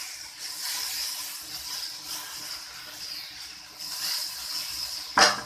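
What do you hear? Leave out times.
Cabbage and potatoes sizzling in oil in a nonstick kadhai while a metal spatula stirs in the spices, with steady scraping and small clicks.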